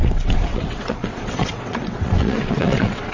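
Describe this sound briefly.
Rustling and handling noise with several dull thumps as someone climbs into a car's driver's seat.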